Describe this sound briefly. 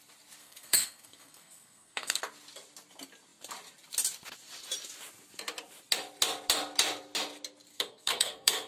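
Hammer blows on a steel part of a moped. A few single blows come first.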